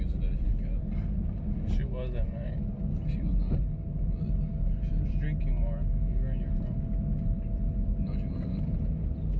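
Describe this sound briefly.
Car interior while driving.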